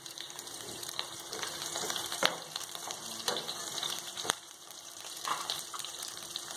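Sliced onions frying in hot oil in a steel kadai for a tempering of mustard seeds and urad dal, with a steady sizzle and scattered sharp pops. A ladle stirs through the oil partway through.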